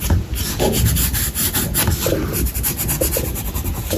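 Water-soluble colour pencil shading on 180 gsm Canson sketchbook paper: many short, faint scratchy strokes in quick succession.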